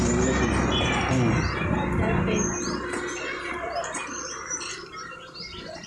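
Small birds chirping, many short high calls sliding in pitch, over a low rumble that fades away during the first three seconds.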